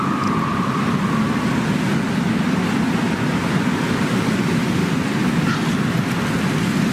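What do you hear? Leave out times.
Steady low rumbling noise at an even level.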